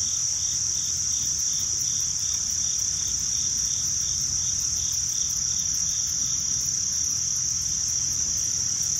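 Steady high-pitched insect chorus, with a fainter chirp repeating about twice a second beneath it, over a low steady rumble.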